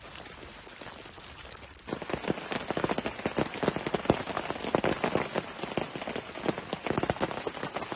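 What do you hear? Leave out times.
Rain falling on a tent, heard from inside.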